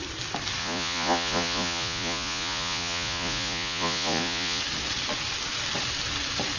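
Onions, tomato, green chillies and ginger-garlic paste sizzling in coconut oil in a nonstick kadai while a spatula stirs them, the paste being sautéed to cook off its raw smell. Short scrapes and knocks of the spatula against the pan come about once or twice a second from about half a second in.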